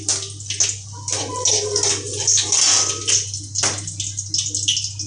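Mustard seeds and a dried red chilli spluttering in hot oil in a kadai, with irregular sharp pops and crackles over a light hiss: the tempering (phoron) for the dal.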